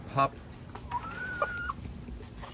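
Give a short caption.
Domestic hens calling from their coop.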